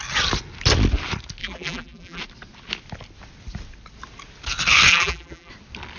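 A person biting into and chewing watermelon: several crunching bites, the loudest about five seconds in, with quieter chewing crunches between.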